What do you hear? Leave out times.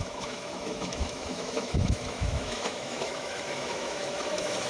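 LGB G-scale model electric trains running on garden-railway track.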